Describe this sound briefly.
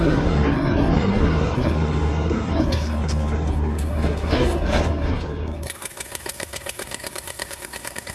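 Heavy diesel truck engine sound, switching abruptly back and forth between revving with a rising pitch and a steady, rhythmic chugging idle.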